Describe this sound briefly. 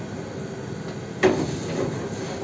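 Metal fork knocking and scraping against a frying pan as small pancakes are lifted and turned, about six or seven sharp clinks spread out, over a faint steady hum.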